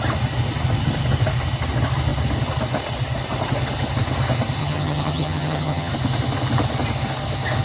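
Muscovy ducks pecking and dabbling at grain, a patter of many small quick clicks, over a steady low hum.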